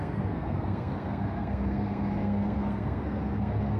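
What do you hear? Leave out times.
Steady outdoor background rumble, like distant road traffic.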